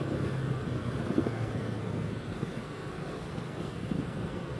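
Small motorcycle engine running at low speed while riding, with a steady engine note that fades about halfway through.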